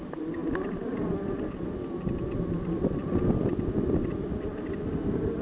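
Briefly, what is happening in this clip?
Electric mountain bike riding a rough dirt trail: loud wind rumble on the microphone and scattered jolting rattles, over a faint wavering whine from the motor.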